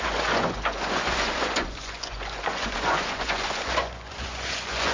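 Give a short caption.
Rustling and crinkling of a Hikpeed pop-up truck tent's fabric and its plastic wrapping as it is unrolled and spread out by hand, a dense run of crackling with many sharp crinkles.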